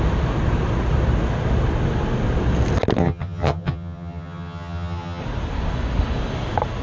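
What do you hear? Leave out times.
Steady low rumble of vehicle noise.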